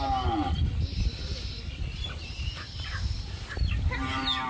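A chicken held upside down by its legs calling out twice, drawn-out calls with a falling pitch, one at the start and one about four seconds in.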